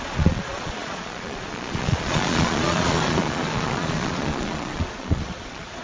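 Sea waves washing against rocks, one wash swelling up about two seconds in and falling away again, with wind buffeting the microphone in a couple of low thumps.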